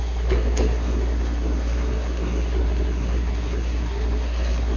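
Steady low hum with an even hiss of background room noise, unchanging throughout, with two faint soft ticks about half a second in.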